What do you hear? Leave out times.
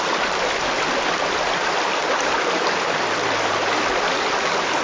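Shallow, rocky mountain stream flowing steadily.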